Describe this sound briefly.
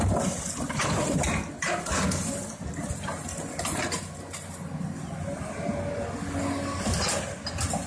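Caterpillar 320D hydraulic excavator's six-cylinder diesel engine running under load as its bucket pries up and breaks a concrete floor slab.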